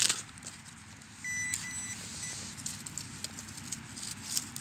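Metal detecting pinpointer giving a short steady high beep about a second in, briefly broken, as it is probed in a dig hole. Around it, frozen soil and straw stubble crackle and rustle, with a loud rustle near the start.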